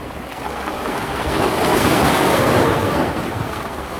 漂流木公園, Xinwu Dist., Taoyuan City - High tide time and Wave block
at the seaside, Waves, High tide time, Wave block
Zoom H2n MS+XY